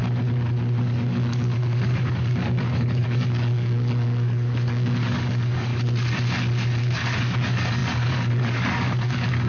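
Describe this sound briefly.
Sustained electric arc from a short-circuit in a 110 kV substation power transformer.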